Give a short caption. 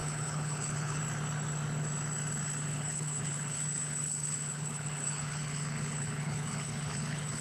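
Sakpattana KM-D 4.1 rice combine harvester running steadily as it cuts and threshes rice. Its 225 HP turbocharged diesel engine gives a constant low drone.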